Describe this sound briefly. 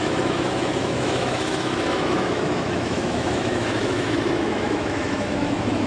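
A diesel-hauled heritage train passing close through a station: a steady, loud rumble and rush of wheels and carriages on the rails.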